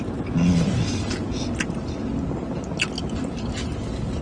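A man chewing a mouthful of burrito with his mouth closed: soft wet smacks and small clicks. There is a short low hum about half a second in.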